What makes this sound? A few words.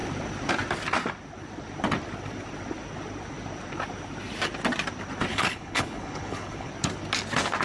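hand work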